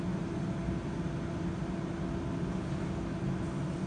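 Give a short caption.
Steady hum and rush of a plating-line fume extraction blower drawing vapour off the tanks, with a constant low drone and a few steady tones.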